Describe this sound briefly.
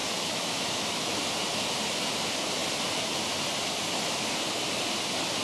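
Waterfall pouring steadily: a loud, even rush of falling water that does not change.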